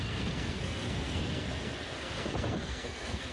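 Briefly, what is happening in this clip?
Heritage train of 36 class steam locomotive 3642 and diesel FL220 approaching and passing close by. A high hiss builds and grows loud as it nears.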